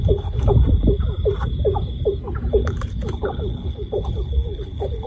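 Frogs calling in a chorus: many short croaks, several a second, over a steady high insect trill that breaks off briefly a little before the middle.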